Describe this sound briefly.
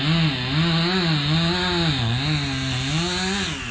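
Chainsaw cutting into the trunk of a large tree, its pitch dipping and rising as the chain bites and frees in the cut.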